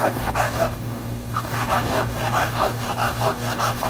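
Chef's knife dicing portobello mushroom strips on a wooden cutting board: a quiet run of quick chops on the board, with a short pause about a second in.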